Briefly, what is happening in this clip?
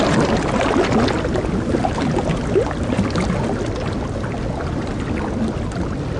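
Ambient sea sound of waves washing on a shore, with wind.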